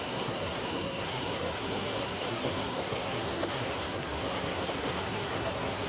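Shallow rainforest stream running over rocks: a steady, even rush of flowing water.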